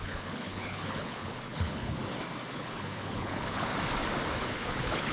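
Sea waves breaking and washing up on the shore, a steady rush of surf that swells louder in the second half.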